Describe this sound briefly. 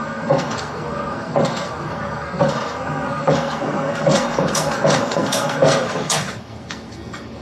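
Tabletop shake table running under two small model building frames.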